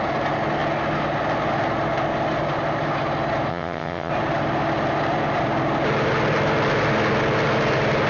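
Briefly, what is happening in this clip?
CLAAS combine harvester running while harvesting: a steady, loud drone of the engine and threshing machinery.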